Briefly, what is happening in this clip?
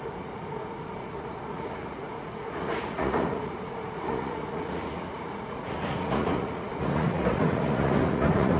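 Running noise of an Eidan N05-series subway train heard from inside the car.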